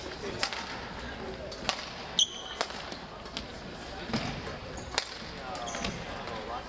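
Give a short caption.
Badminton rackets striking shuttlecocks on several courts, sharp irregular taps, with occasional short shoe squeaks on the hardwood floor over a steady murmur of voices in the gym.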